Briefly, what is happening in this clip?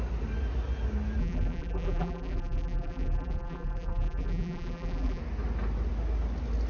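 Heavy diesel engines of a Kobelco SK250 excavator and the dump trucks it loads, running with a steady deep rumble.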